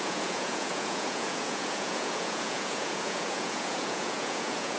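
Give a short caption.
Heavy rain falling steadily, an even hiss of downpour.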